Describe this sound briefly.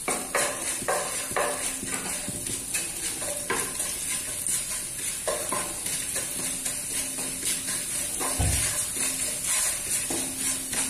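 Crushed coriander, fennel and cumin seeds sizzling in hot oil in a nonstick frying pan, stirred with a wooden spatula that scrapes and taps against the pan many times.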